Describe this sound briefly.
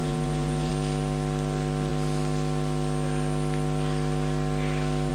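Steady low electrical hum, several steady tones with no change, like mains hum on the sound line.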